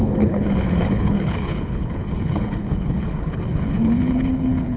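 Skateboard wheels rolling over tiled pavement: a steady low rumble with a few faint clicks, slowly fading.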